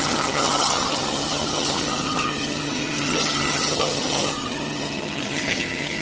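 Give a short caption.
Bobcat E45 mini excavator's diesel engine running steadily under load while its hydraulic brush cutter attachment spins and cuts through brush. A high whine wavers up and down in pitch over a constant low hum.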